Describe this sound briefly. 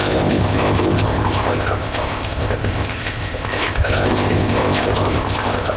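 Fully automatic plug crimping machine line running.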